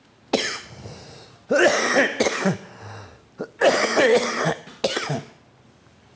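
A man coughing in a series of about five short, loud bouts, one after another for about five seconds, as he smokes a cigarette.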